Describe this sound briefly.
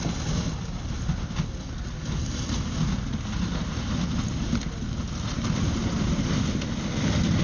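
Jeep Wrangler crawling down a rocky ledge: the engine runs low while the tyres crunch over loose rock, growing louder as it comes closer.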